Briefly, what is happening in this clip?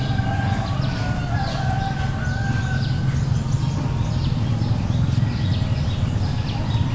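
Rural outdoor ambience.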